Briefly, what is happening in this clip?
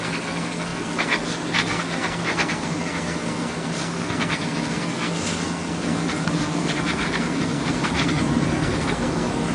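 Lamy Safari fountain pen's extra-fine black nib writing on notepad paper: faint, irregular strokes of the nib gliding across the page. Under the strokes runs a steady low hum.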